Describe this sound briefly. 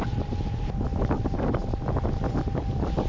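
Wind buffeting the microphone in gusts on a sailboat under engine power, over a low engine drone and a thin, steady high whine.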